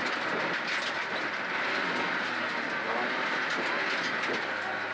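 Inside a one-litre rally car's cabin at speed: the engine running hard under heavy, steady road and tyre noise, its pitch rising in places, with scattered clicks and rattles from the car.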